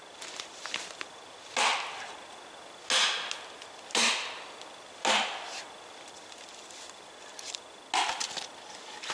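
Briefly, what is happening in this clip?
Hatchet chopping wood.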